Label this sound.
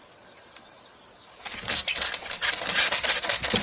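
bamboo skewer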